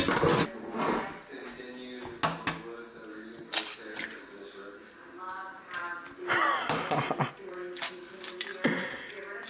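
A stainless steel bowl clattering and knocking against a stainless steel sink, a string of sharp knocks at irregular intervals.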